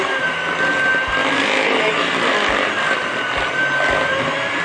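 Hand-held electric mixer running, its beaters whipping thick butter icing in a plastic bowl. The motor's whine wavers up and down in pitch as the beaters work through the icing.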